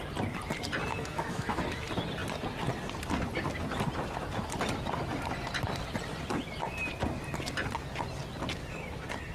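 Horse hooves clip-clopping at an uneven pace as a horse draws a wooden cart along a dirt road.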